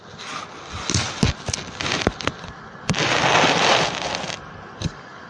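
Handling noise from the recording device being moved and set in place: a quick run of sharp clicks and knocks, then a louder knock followed by a second or so of rustling scrape, and one more click near the end.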